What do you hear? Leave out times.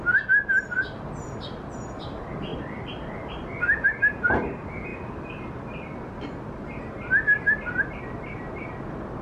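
Birds calling.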